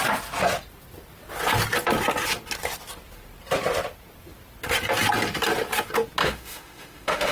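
Stiff, thin plastic of a cut-up translucent container being handled and flexed: irregular bursts of crackling and clattering, with short quiet gaps between them.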